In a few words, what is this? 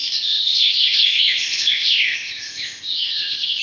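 songbirds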